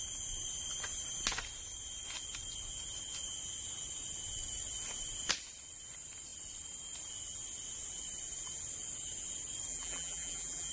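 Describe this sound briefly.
Steady high-pitched drone of a tropical forest insect chorus, with a few sharp snaps and knocks from sticks being handled.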